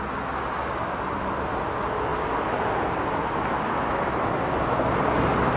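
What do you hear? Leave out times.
Tram in motion: a steady rolling noise of wheels on rails and running gear.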